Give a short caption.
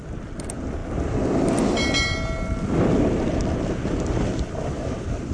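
Wind noise buffeting the camera's microphone while a snowboard slides through deep powder snow.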